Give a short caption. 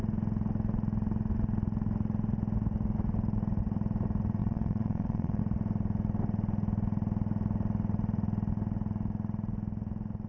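1939 Red Panther Model 40 motorcycle's single-cylinder engine running at a steady cruise under the rider, pulling well on a gradient, over a rush of wind and road noise.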